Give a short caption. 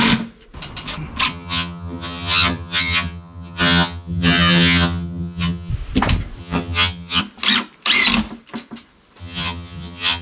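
Cordless drill driving screws through OSB board into timber.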